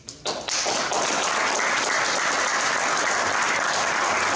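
Audience applauding: a few scattered claps, then steady full applause from about half a second in.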